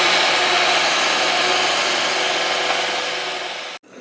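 Cat compact track loader's diesel engine running steadily as the machine drives away over a dirt pad, fading over the last second.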